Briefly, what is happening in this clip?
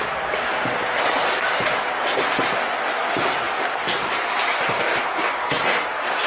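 Rumble and rail clatter of a steam-hauled train heard from inside a vintage passenger coach.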